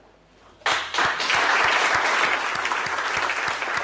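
Audience applause that breaks out suddenly about a second in and continues at a steady level.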